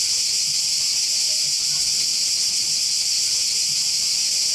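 Dense chorus of cicadas buzzing: a loud, steady, high-pitched shrill.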